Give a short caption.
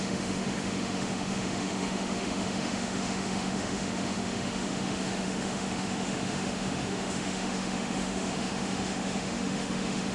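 Aquarium pumps and filtration running: a steady hum over a constant wash of moving water.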